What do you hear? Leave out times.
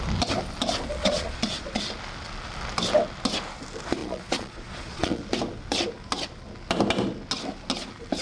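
Metal spatula stirring and tossing fried rice in a wok.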